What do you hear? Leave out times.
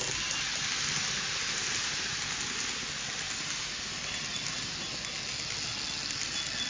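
N-gauge model electric train (Microace E231 series 1000) running on its track: a steady hissing whir of wheels and motor.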